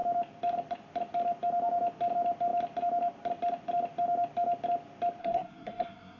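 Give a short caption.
Morse code sidetone, a single tone of about 700 Hz keyed rapidly on and off by a Begali Sculpture single-lever paddle at high speed, 40 to 60 words per minute. It comes in four sending runs separated by short pauses, and the speed rises from run to run.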